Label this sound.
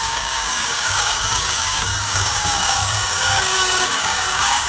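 power tool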